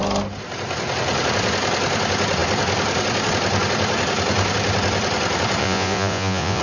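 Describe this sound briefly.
Multi-needle embroidery machine stitching at speed, a fast, steady mechanical clatter of needle strokes.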